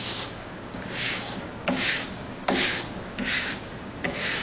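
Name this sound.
ski tuning tool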